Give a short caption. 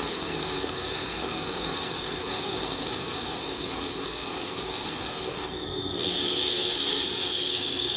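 Handheld laser welder running on quarter-inch steel plate, a steady high hiss of the beam and spatter.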